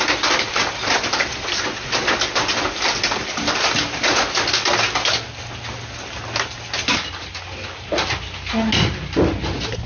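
Dry cinnamon bark quills crackling and rustling as they are handled and packed by hand: a dense run of small dry crackles that thins out about halfway, with a sharp knock near the end.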